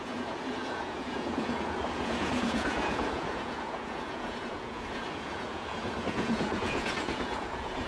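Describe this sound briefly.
Passenger coaches of an express train rushing past at speed close by, their wheels rolling and clattering on the rails.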